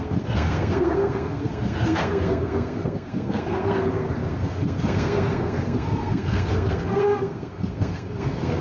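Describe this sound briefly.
Loaded coal hopper wagons rolling past close by. There is a steady rumble, with the wheels clacking over the rail joints again and again.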